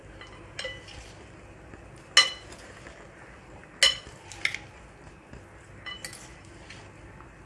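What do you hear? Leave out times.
Plastic salad servers tossing a chopped vegetable salad in a bowl: about ten short clinks of the servers against the bowl, irregularly spaced, some with a brief ring.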